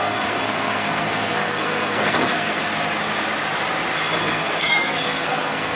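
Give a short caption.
City street ambience.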